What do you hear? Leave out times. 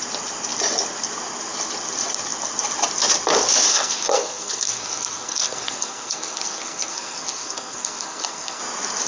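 Rottweiler gnawing and chewing a raw lamb shank: irregular sharp clicks and wet crunches of teeth on meat and bone.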